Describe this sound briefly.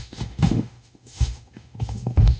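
Handling noise from a phone being carried by someone walking.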